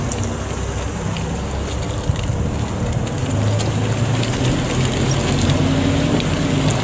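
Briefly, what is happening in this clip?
Outdoor car-park noise heard through a handheld camera's microphone while walking: an uneven low rumble of handling noise over a steady wash of vehicle sound.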